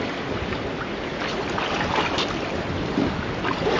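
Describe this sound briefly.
Steady wind and sea noise around a small drifting boat, with wind buffeting the microphone and a few faint short sounds scattered through it.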